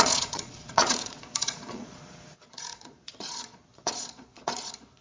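Ratchet wrench clicking as it turns the forcing screw of a three-jaw gear puller, drawing a rusted, seized saw arbor out of its housing. There are short bursts of clicks about a second apart at first, then lighter, quicker clicks from about halfway through.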